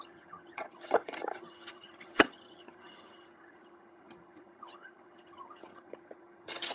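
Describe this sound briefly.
Household objects being handled and set down: scattered knocks, clunks and rustles at irregular intervals.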